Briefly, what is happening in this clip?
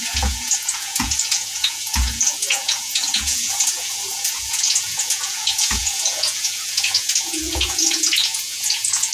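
Breadcrumb-coated arbi (taro) rolls deep-frying in a kadhai of oil on a low flame: a steady sizzle with fine crackling, broken by occasional short low thumps.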